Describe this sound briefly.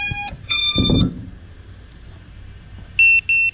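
GEPRC Mark 5 FPV quadcopter powering up: its motors sound two buzzy startup tones.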